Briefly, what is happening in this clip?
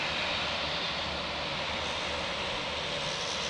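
Twin-engine turboprop plane's engines running steadily, a constant drone with a few fixed low tones that neither rises nor falls.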